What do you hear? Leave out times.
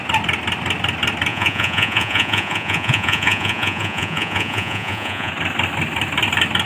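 Diesel farm tractor engine running with a steady, rapid clatter as it pulls a trolley loaded with sugarcane.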